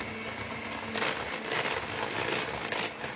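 Electric hand mixer running steadily, its whisk beaters whirring through butter, sugar and eggs in a plastic bowl as they are beaten into a smooth batter. A little under halfway in the sound turns rougher, with the beaters rattling and clattering in the bowl.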